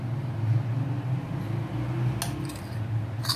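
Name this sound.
spoon and bowl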